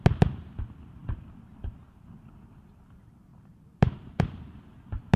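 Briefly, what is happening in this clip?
Aerial fireworks shells bursting in a string of about sixteen sharp booms. They come at irregular intervals, often two or three in quick succession, and each one trails off.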